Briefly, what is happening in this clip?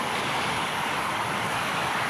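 Jet engines of a departing Boeing 777 at climb power.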